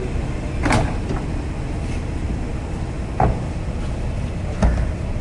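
Plastic retaining clips of a Skoda Fabia's door trim panel snapping loose as the panel is pulled off the door: three sharp pops a second or two apart, the middle one the loudest.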